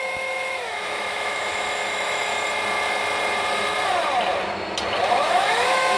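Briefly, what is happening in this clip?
CNC lathe spindle whining as it spins up.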